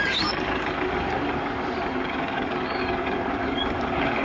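Tractor engine running steadily as the tractor drives slowly along a muddy dirt track. Short bird chirps come twice in the second half.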